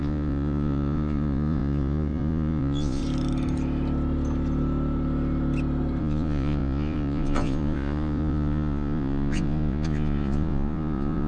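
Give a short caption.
An engine aboard a fishing boat running with a steady, even hum. Scattered sharp clicks and knocks come over it.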